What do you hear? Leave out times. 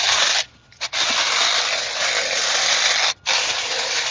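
Kress cordless hedge trimmer running and cutting through hedge branches, a dense high-pitched noise that stops for a moment about a dozen times.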